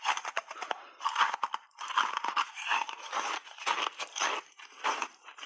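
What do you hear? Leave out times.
Close-miked crunching and chewing of refrozen ice chunks coated in passionfruit pulp: a rapid, nearly unbroken run of sharp crunches as the ice is bitten and ground between the teeth.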